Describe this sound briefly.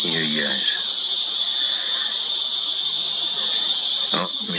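A steady, high-pitched insect chorus droning without a break, with short snatches of voices a couple of times.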